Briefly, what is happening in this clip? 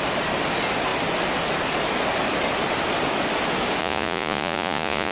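Heavy storm rain heard inside a large hall, a loud, steady, even noise with no breaks.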